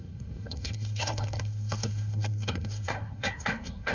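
Liquid splashing and dripping in a cooking pan, with sharp metallic clinks of a utensil against the pan from about three seconds in.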